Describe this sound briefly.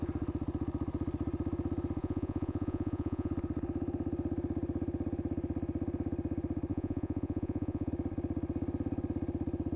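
A vehicle engine running steadily at constant revs, loud and close, with no revving.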